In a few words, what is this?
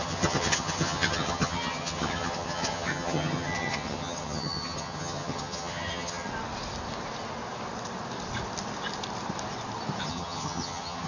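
horse hooves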